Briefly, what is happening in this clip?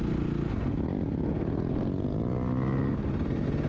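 Suzuki 450 dirt bike's single-cylinder four-stroke engine running while being ridden, its pitch rising and falling as the throttle is opened and eased off.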